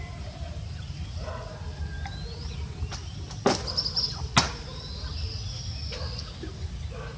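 Small birds chirping in the background over a steady low rumble, with two sharp clicks about a second apart near the middle.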